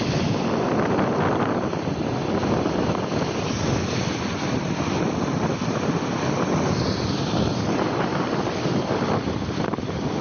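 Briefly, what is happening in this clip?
Strong wind buffeting the microphone in a steady loud rumble, over rough surf breaking against a rocky seawall.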